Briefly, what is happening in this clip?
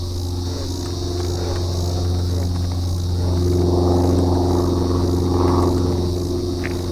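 Steady high insect chorus trilling over a low, constant hum.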